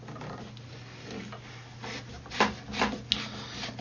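A rifle's wooden stock rubbing and shifting against the arms of a gun vise as it is handled and repositioned, with a couple of sharp knocks about two and a half and three seconds in.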